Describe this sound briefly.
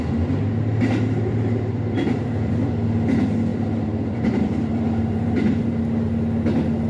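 H100 diesel-electric railcar running, heard from on board: wheels rumbling on the rails with scattered clicks over rail joints.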